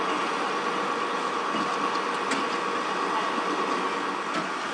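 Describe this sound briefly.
Fire engines running at the scene.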